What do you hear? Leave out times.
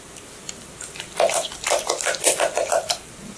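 Silicone spatula working soft tart dough in a glass bowl.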